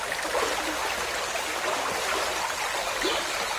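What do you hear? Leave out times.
Shallow forest stream flowing with a steady rush of water.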